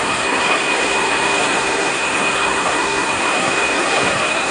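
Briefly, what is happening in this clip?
Steady machine-like noise with a constant high-pitched whine running through it.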